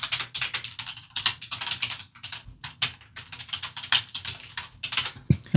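Computer keyboard typing: a dense, irregular run of quick keystrokes as values are entered into software fields.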